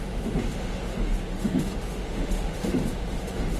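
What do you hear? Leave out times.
KiHa 40 diesel railcar running along the line, heard from inside the car: a steady diesel drone and hum with the wheels thumping over rail joints in an uneven rhythm.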